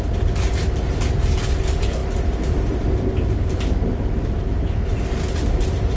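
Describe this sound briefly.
Amtrak passenger train rolling at speed, heard from inside the passenger car.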